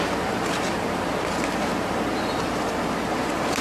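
Thin paper instruction leaflet being handled and folded by hand: a few short, sharp paper crackles, two louder ones just after the start and near the end, over a steady hiss.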